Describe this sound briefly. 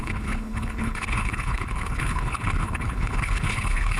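BMW 135i's turbocharged 3.0-litre straight-six pulling hard at speed on a racetrack, heard from inside the car over heavy wind and road noise.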